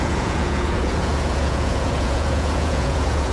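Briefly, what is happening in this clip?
Massey Ferguson 86 combine harvester running steadily under load while harvesting wheat, heard from the driver's seat in its cab: a loud, unbroken low engine drone with a dense rush of machinery noise above it.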